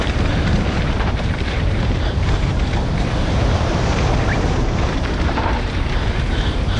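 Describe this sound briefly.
Enduro motorcycle ridden on a rough trail, heard through an onboard camera: the engine running under load mixed with heavy wind and buffeting noise, a dense steady rumble throughout.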